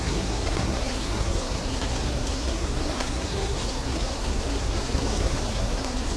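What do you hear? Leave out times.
A steady hiss with scattered faint ticks over a low rumble.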